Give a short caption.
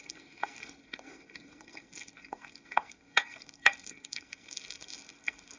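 Close-miked eating: wet chewing and mouth smacks of rice mixed with spicy marinated crab, with chopsticks and a spoon clicking and scraping against a ceramic rice bowl. A steady low hum runs underneath.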